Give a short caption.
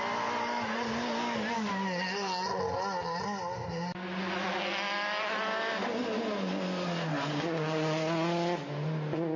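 Turbocharged four-cylinder R5 rally cars, a Peugeot 208 T16 and a Škoda Fabia R5, coming through at full stage pace, one after another. The engine notes climb and fall through gear changes, with brief lifts off the throttle.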